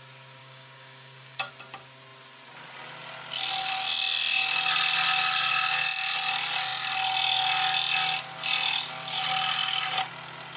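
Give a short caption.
Scroll saw cutting through a wooden board: a steady sawing noise with a high steady tone.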